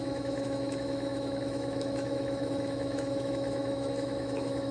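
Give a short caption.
Machine spindle turning a large spiral-flute power tap as it cuts a thread in a metal block: a steady motor hum with a constant whine, and a few faint scattered ticks.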